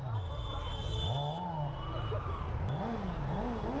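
Kawasaki Z900's inline-four on its stock exhaust revved in throttle blips, the pitch rising and falling: one slower rev early, then quicker blips about twice a second in the second half.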